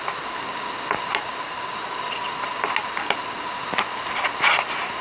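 Handling noise from a handheld camera: about six small, sharp clicks, two quick pairs and then single ticks, over a faint steady hum.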